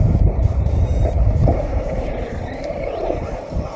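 Wind buffeting the camera microphone with a heavy, uneven rumble, over the faint whine of a Traxxas Stampede 4x4's brushless electric motor rising and falling as the truck drives. There is a short knock about one and a half seconds in.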